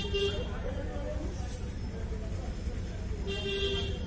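A vehicle horn honks twice, each a steady half-second toot, one at the start and one about three and a half seconds later, over a constant low rumble of street traffic.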